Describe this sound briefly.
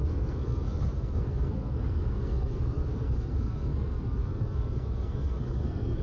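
Car driving, a steady low rumble of engine and road noise.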